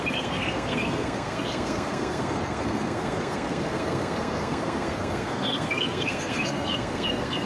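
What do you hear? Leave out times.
Steady rush of a waterfall.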